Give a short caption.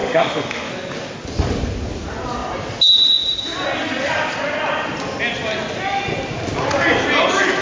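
Voices of coaches and spectators echoing in a school gym, with two short, shrill referee's whistle blasts.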